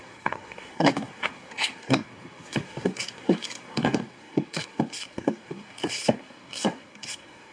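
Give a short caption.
Close-up metallic clicks and clinks of a socket, nut and bolt being worked on the steel blade bracket of an old post hole digger.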